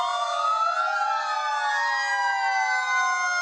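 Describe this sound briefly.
Sirens of several fire engines wailing together, many overlapping tones sliding up and down out of step with one another, steady in loudness throughout.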